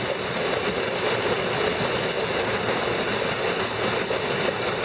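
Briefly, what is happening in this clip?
Loud, steady rush of a waterfall pouring down a rock canyon.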